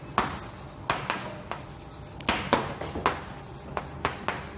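Chalk writing on a chalkboard: faint, irregular taps and short scratches of the chalk strokes.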